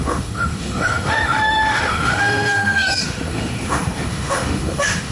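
A rooster crowing once, faint and drawn out for about two seconds. A few sharp clicks follow near the end.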